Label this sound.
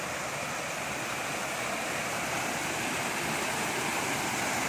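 waterfall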